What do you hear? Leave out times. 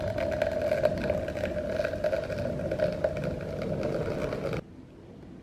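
A small motor running with a steady hum, with a crackle over it.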